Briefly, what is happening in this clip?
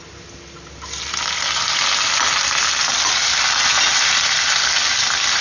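Chopped onions and curry leaves sizzling loudly in hot oil in a steel kadai while they are stirred with a metal spatula.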